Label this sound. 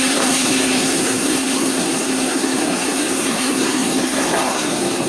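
kitchen utensils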